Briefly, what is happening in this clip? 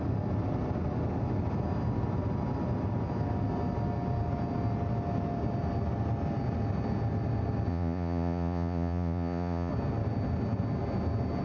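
Avro RJ85's Honeywell LF507 turbofan engines running at climb power, heard inside the cabin as a steady roar.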